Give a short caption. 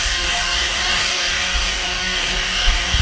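DJI Phantom 3 Professional quadcopter's four motors and propellers lifting it off and holding it in a hover, a steady whirring hum with a high whine over it.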